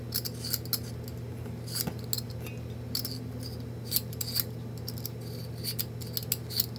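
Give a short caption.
Carrots being cut with a knife on a cutting board, played at double speed: a dense, irregular run of light clicks and scrapes with a few harder knocks, over a steady low hum.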